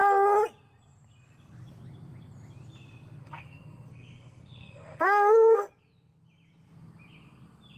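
Treeing Walker Coonhound puppy giving two loud barks about five seconds apart. Each is a short, ringing bay that rises in pitch at the start and then holds.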